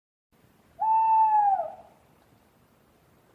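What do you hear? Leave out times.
An owl hooting.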